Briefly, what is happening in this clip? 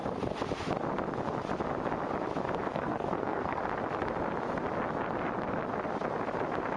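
Steady wind blowing across the microphone, an even rushing noise with no break.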